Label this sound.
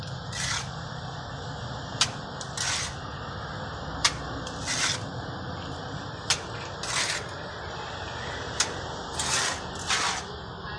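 trowel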